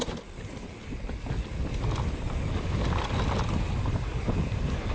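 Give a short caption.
Wind buffeting the microphone on a mountain bike ridden downhill, with sharp rattles and knocks from the bike over rough ground.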